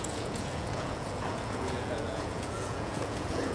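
Low murmur of a seated audience under a large tent, with a few faint knocks and clicks.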